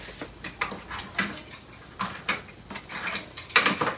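Scattered light clicks and taps as two toy cars are handled and set at the top of a cardboard ramp. The loudest taps come near the end.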